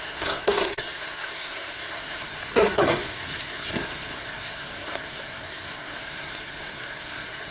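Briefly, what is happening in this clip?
Sugar syrup boiling in an enamel saucepan, a soft steady bubbling hiss with a few sharp clicks scattered through. It is being cooked unstirred into caramel and is just starting to turn golden.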